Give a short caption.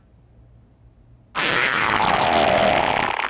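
A series of eight separate farts with short quiet gaps between them.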